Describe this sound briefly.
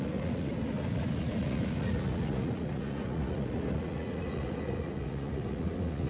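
CSX double-stack intermodal freight train passing close by: its well cars run past in a loud, steady rumble, with sharp wheel clicks over the rail joints and a thin, high wheel squeal at times.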